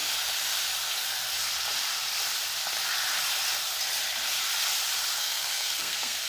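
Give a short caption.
Tomatoes and onions sizzling as they sauté in hot oil in a pan, a steady frying hiss while they are stirred with a wooden spatula.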